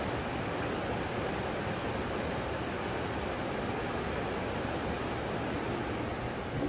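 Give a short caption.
Heavy tropical downpour: rain pouring onto corrugated metal roofs and tree leaves, a dense, steady hiss.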